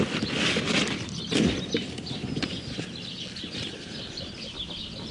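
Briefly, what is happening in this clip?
Rhubarb leaves and stalks rustling and crackling as a hand works among them and pulls stalks from the crown.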